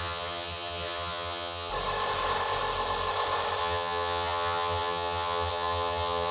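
Airbrush spraying a steady hiss of air and thinned paint, which cuts off abruptly just before the end as the trigger is released.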